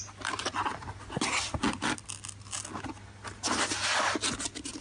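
Hands handling and picking at a cardboard mailing box: scattered scrapes, taps and rustles, with a longer rasping scrape about four seconds in.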